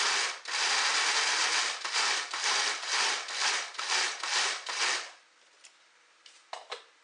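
Small electric food chopper grinding chopped onions into a chili spice paste, run in a quick series of short pulses for about five seconds and then switched off. A few clicks follow as its lid is taken off.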